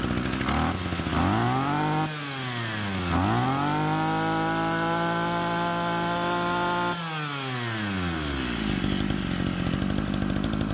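Kawasaki TG24 brush cutter's 24cc two-stroke engine revving. It idles, is blipped up and dropped back about half a second in, then is revved again and held at high speed for about four seconds before falling back to idle.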